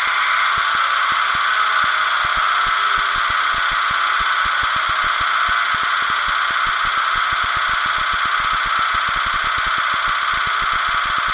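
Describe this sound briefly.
Recorded HST Class 43 power car diesel engine sound, played by an OO-gauge model's ESU LokSound 4.0 sound decoder through a small speaker, running steadily at idle with a high whine over it.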